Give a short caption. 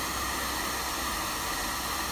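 Handheld hair dryer running steadily, blowing hot air onto a twisted lock of wet hair.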